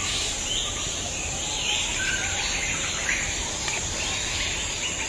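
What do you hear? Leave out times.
Outdoor rural ambience.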